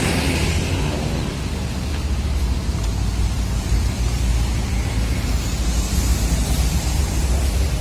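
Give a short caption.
Large intercity coach's diesel engine idling at the kerb, a steady low rumble under passing road traffic.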